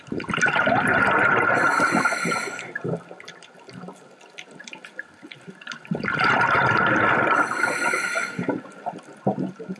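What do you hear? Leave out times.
Scuba diver's regulator underwater.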